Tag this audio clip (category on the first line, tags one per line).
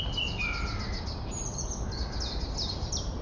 Soundscapes > Nature
ambience
birds
field
nature
recording